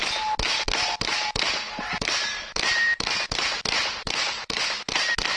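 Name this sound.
carbine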